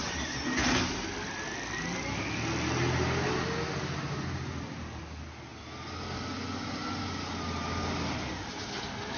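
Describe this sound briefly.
Diesel engine of a Peterbilt 520 garbage truck with a McNeilus ZR side-loader body, revving up and down, with sharp clanks and knocks.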